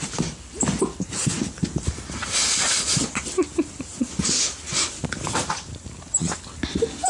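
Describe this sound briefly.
Young Dalmatian puppy whimpering.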